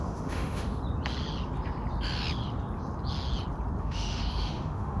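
A bird calling repeatedly, short calls about once a second, some falling in pitch, over a steady low background rumble.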